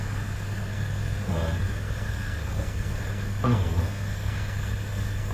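A steady low hum runs throughout, with a voice speaking a couple of brief words about one and a half and three and a half seconds in.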